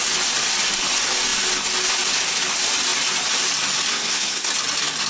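Shelled corn kernels pouring out of a combine's clogged cleaning shoe auger, a dense, steady rattle of grain that dips near the end.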